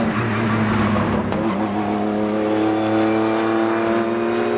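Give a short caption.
Porsche race cars, including a 911 GT1-98, driving past on track under power. Their flat-six engines are loud.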